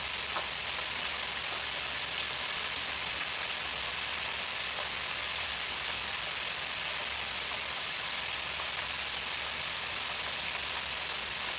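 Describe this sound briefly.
Pork chops deep-frying in an electric deep fryer: a steady, even sizzle of bubbling oil.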